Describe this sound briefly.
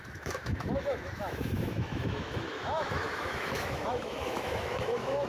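Indistinct voices of footballers and spectators calling out during a match, with no clear words.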